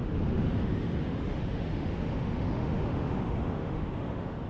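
A steady rush of wind buffeting the microphone, with surf breaking on the beach.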